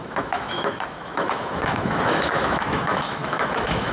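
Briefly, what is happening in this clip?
Table tennis balls being hit back and forth on several tables: a quick, irregular patter of sharp clicks from bats striking the ball and the ball bouncing on the tables.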